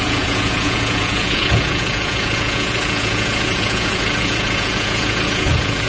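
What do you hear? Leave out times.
Shacman H3000 dump truck's diesel engine running steadily while the tipper body is raised.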